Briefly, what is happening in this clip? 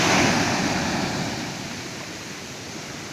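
Ocean surf on a sandy beach.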